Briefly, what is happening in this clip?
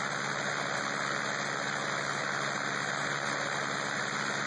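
Lycoming R-680 nine-cylinder radial aircraft engine running on a test stand with its propeller turning, a loud, continuous run.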